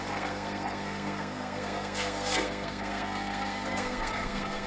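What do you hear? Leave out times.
Zelmer ZCM7255 espresso machine's pump running with a steady hum while espresso brews into the cup.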